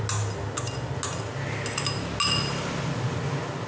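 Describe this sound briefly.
A metal spoon clinking against a ceramic bowl as sugar is scraped out of it into a pot: a quick run of about a dozen light ringing clinks.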